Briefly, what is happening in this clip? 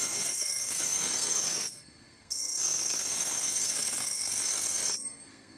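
Steel axe blade ground against a spinning grinding wheel, making a steady high-pitched grinding hiss.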